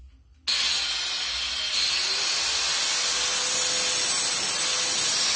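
Electric angle grinder cutting into a plastered brick wall to chase a groove for a water pipe. The loud grinding starts abruptly about half a second in and holds steady.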